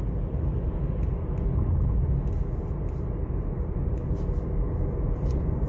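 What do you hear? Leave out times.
Steady low rumble of a car driving along a city street.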